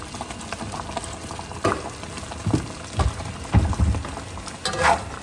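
Thickened tomato, beef and egg sauce simmering in a wok, bubbling and popping softly. A sharp click about one and a half seconds in, and a few low knocks soon after.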